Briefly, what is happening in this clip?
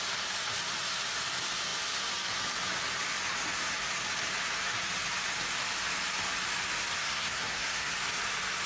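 Fully automatic ring-type spring clothespin assembling machine running with its vibratory bowl feeders: a steady, dense hissing and rattling machine noise with a low hum, even throughout.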